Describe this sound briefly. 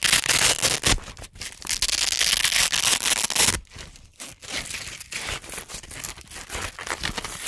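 Velcro hook-and-loop circles, orange hook side and red loop side, being peeled apart close to the microphone: a crunchy ripping rasp, repeated many times as they are pulled apart and pressed back together, with short pauses between pulls.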